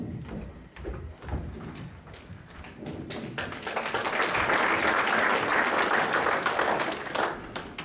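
Audience applause in a hall, building up about three seconds in, swelling and then fading near the end. Scattered taps and thuds come before it.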